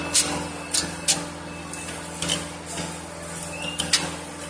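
Lattice-boom crane's engine running steadily under load-lifting work, with a few sharp knocks and clinks scattered through, and a brief squeak about four seconds in.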